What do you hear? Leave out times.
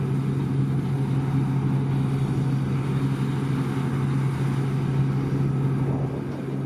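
Deutz-Fahr Topliner 4065 HTS combine harvester running steadily under load while cutting and threshing spring barley, its engine and threshing gear giving a steady low hum.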